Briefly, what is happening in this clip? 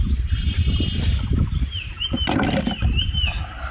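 Outdoor ambience.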